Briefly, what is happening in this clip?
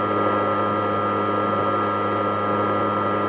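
Steady electrical hum made of several constant tones over a faint hiss, unchanging throughout.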